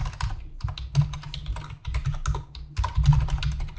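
Typing on a computer keyboard: an irregular run of quick key clicks with a few short pauses.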